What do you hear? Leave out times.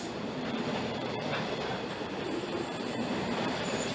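Intermodal container train's wagons rolling past on the adjacent track, a steady loud noise of wheels running on the rails.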